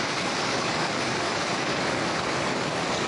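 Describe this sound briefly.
Fast mountain river rushing over rocks in whitewater rapids.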